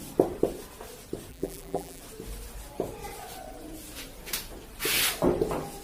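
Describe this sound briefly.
Marker pen writing on a whiteboard: faint, quick taps and scratches of short strokes.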